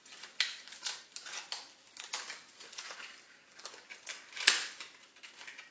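Clear plastic blister packaging being pried open and handled: irregular crackles and clicks, with one sharper snap a little under five seconds in.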